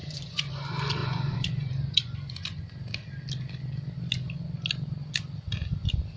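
Cooked prawns being peeled by hand and eaten: small crackles and clicks of shell breaking and chewing, scattered irregularly over a steady low hum.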